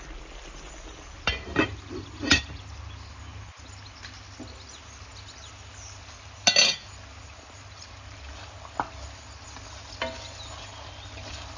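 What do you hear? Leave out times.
Thick mutton curry simmering and sizzling in an enamelled cast iron pot, with a wooden spoon stirring it and knocking against the pot a few times.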